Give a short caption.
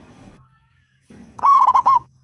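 Zebra doves (perkutut) calling, phrase after phrase. Loud runs of quick staccato coo notes alternate with softer, lower, wavering coos.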